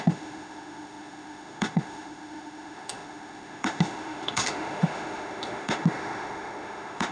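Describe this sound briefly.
Computer mouse button clicking: about a dozen sharp clicks at irregular intervals, many as quick double clicks of press and release, while menus and chart options are chosen.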